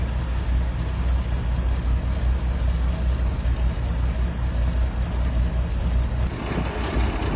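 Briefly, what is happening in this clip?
Steady low rumble of a heavy truck engine idling.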